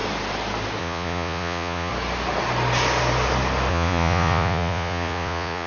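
A car driving past, its engine and tyre noise swelling to a peak about four seconds in and then fading, over a steady background of street noise.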